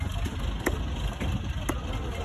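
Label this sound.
cleaver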